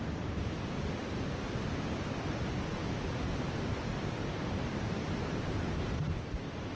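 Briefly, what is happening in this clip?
Rushing water of a nearby waterfall and its cascading river: a steady, even noise with no break, with a few light knocks.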